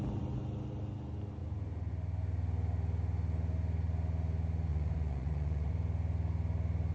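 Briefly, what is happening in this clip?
Airboat engine and propeller running hard, a loud steady drone whose pitch shifts a few times as the throttle changes.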